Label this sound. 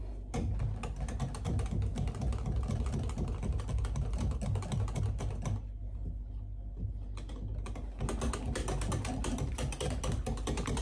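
kitchen utensil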